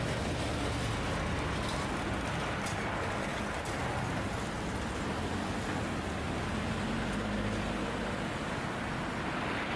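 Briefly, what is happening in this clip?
Hankai Tramway Mo501-type tram No. 505 and road traffic running along the street.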